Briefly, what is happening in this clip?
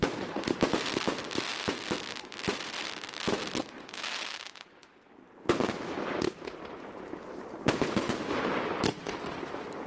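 Total FX Caged Tiger Pro firework barrage cake firing: a rapid string of shots and bursts close together.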